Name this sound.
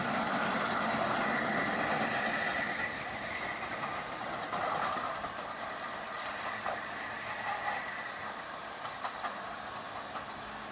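steam locomotive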